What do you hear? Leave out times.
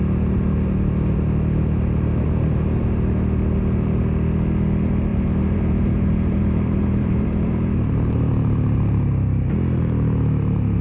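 KTM 1290 Super Duke R's V-twin engine heard from the rider's seat.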